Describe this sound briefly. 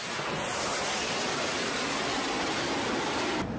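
Jet aircraft's engines at full power during a launch from a carrier deck.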